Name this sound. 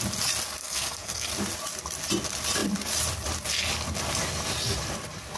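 tadka sizzle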